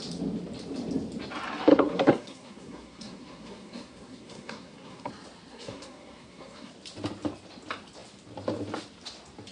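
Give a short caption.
Scattered clicks, clinks and knocks of metal parts handled on a workbench: a car radio head unit and its sheet-metal mounting sleeve being fitted together.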